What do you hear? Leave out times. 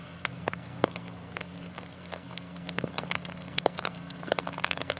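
Rain pattering on a nearby surface: dense, irregular drops ticking, over a low steady hum.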